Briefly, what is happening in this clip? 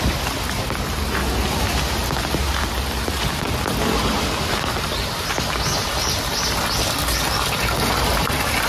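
Light rain pattering and dripping, with single drops ticking sharply on surfaces now and then.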